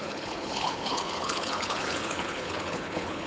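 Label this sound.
liquid pouring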